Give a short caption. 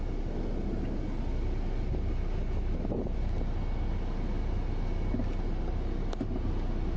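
AC sleeper coach's engine running steadily, a continuous low rumble heard from inside the coach near the front door, with a couple of light clicks.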